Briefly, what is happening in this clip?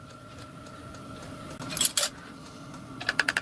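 Scattered sharp metallic clicks and light taps of small steel number punches and tooling being handled in a clamped steel fixture, over a steady workshop hum.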